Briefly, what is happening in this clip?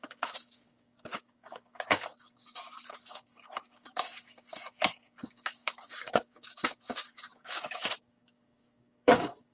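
A cardboard trading-card box being opened by hand: a string of short rips, scrapes and rustles of card stock.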